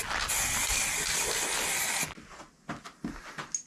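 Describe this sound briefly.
Rust being hand-sanded off a steel quad part.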